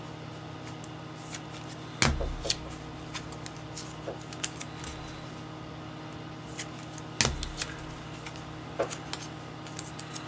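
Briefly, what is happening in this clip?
Trading-card packs and boxes being handled on a table: scattered clicks and crinkles.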